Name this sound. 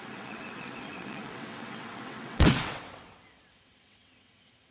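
gunshot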